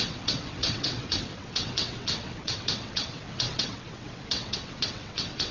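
Scissor blades snapped shut over and over in a quick run of faint, sharp clicks, about four a second with a short pause around four seconds in: a foley imitation of typewriter keys.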